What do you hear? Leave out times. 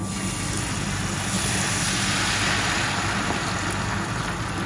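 A pale liquid mixture sizzling and hissing as it hits a hot, oiled nonstick frying pan.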